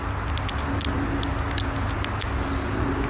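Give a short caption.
Close-up of a Eurasian red squirrel gnawing a nut held in its paws.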